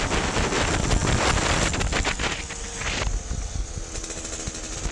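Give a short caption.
Vespa scooter engine revving up and down as it is ridden over rough grass, its pitch climbing and falling with the throttle. Knocks and rattles from the bumpy ground and wind on the microphone run through it.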